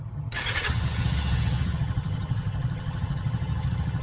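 Yamaha Serow 250's air-cooled single-cylinder engine being started: a brief whir of the starter, then it catches about a second in and settles into a steady, evenly pulsing idle. It is being warmed up on fresh oil and a new oil filter.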